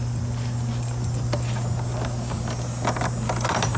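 Plastic compost barrel's hinged hatch and lid being handled: a few faint clicks, then a quick cluster of sharp clicks and rattles from the plastic and its metal hinges about three seconds in. A steady low hum and a high hiss run underneath.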